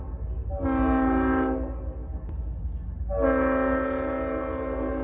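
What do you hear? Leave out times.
Leslie RS5T five-chime locomotive air horn sounding a series of blasts for a grade crossing.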